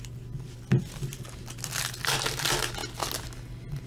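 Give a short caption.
Plastic trading-card pack wrapper being torn open and crinkled, with irregular crinkles and small clicks as the cards are handled and laid down on the table mat.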